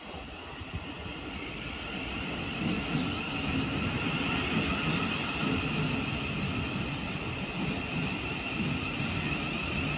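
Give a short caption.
Thameslink Class 700 electric multiple unit running into the platform and slowing: wheels rumbling on the rails under a steady high whine.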